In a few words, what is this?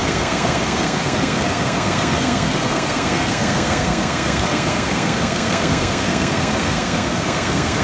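spillway water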